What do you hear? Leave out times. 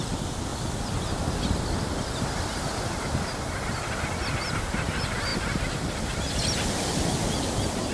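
Low surf breaking and washing up the beach, with a flock of seabirds calling.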